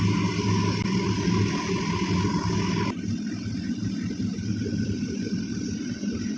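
Steady low hum with a hiss over it; the hiss drops away about three seconds in while the hum goes on.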